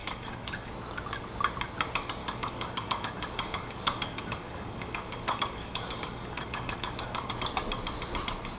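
Metal fork whisking beaten eggs in a ceramic bowl with a quick back-and-forth scribbling stroke, the tines tapping the bowl in a steady run of light clicks, about five a second.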